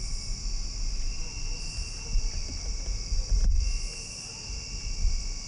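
Insect chorus: a steady high-pitched trill with a fainter buzz that comes and goes about once a second, over a low rumble. One dull thump about three and a half seconds in.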